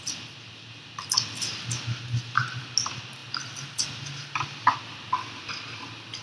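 A fresh green tule reed being split lengthwise by hand into strands for string: irregular small crackles and ticks as the fibres tear apart, most of them in the first two thirds.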